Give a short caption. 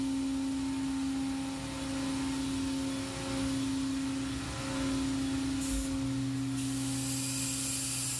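Large hydraulic plastic injection molding machine running under power: a steady loud machine hum with a droning tone.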